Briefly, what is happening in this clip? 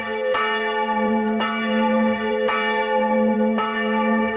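Two swinging bronze church bells, of about 450 kg and 380 kg, rung by hand ropes in a steady two-bell peal.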